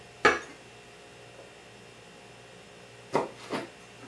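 A kitchen knife cutting through pearl onions and tapping a plastic cutting board: one sharp tap about half a second in and two more close together near the end, as the ends of the onions are cut off.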